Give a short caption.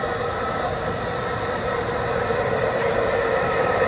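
G scale model CSX diesel locomotives running along the track, a steady humming drone that grows louder as they approach.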